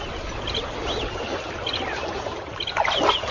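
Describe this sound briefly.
Short chirping animal calls over a faint wild background.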